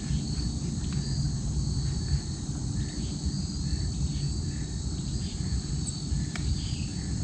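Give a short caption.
Marsh evening ambience.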